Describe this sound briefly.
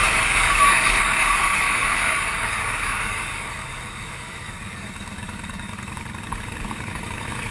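Motorcycle on the move, heard from the bike: a steady rush of wind and road noise with the engine running underneath.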